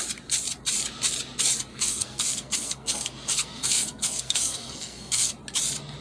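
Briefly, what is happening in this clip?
Aerosol spray-paint can hissing in many short, quick bursts as paint is sprayed onto a metal part.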